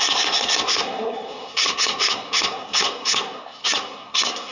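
Airsoft electric rifle (AEG) firing: a quick burst of about seven shots in the first second, then a string of single shots, roughly three a second.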